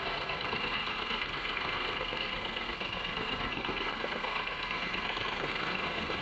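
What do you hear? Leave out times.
JENZ HEM 593-R truck-mounted wood chipper running under load, chipping poplar trunks and blowing the chips out of its chute: a loud, steady machine drone.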